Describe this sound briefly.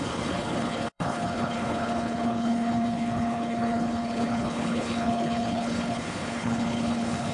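Intorex multi-purpose CNC wood lathe working a chair-leg blank.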